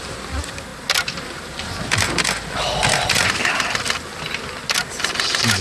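White-backed vultures dropping onto a buffalo carcass: wings flapping with scattered sharp clicks, and flies buzzing around the carcass.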